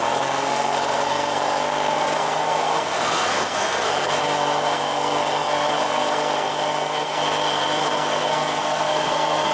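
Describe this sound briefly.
Motorcycle engine running under way, heard from on the bike over steady wind and road noise. The engine note drifts in pitch with speed.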